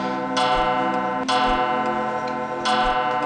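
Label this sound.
soundtrack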